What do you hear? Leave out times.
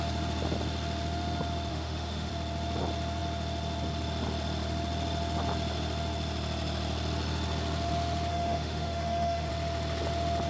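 Fiat 570 DT tractor's diesel engine running steadily under load while pulling a plough through the soil, with a thin steady whine over the low engine hum.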